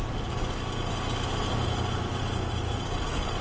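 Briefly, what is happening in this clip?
Kawasaki Versys 250 motorcycle engine running steadily while riding.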